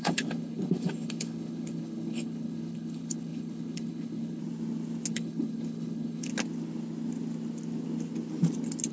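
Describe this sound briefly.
Light clicks and taps of hard plastic model kit parts being handled and fitted together, a handful scattered through.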